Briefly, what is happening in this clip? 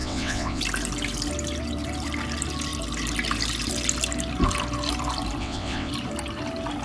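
Milk being poured from a glass jug into a stainless steel pan.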